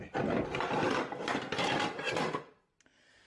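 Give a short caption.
Pots and pans clattering as they are handled in a kitchen drawer: a sharp click, two single knocks.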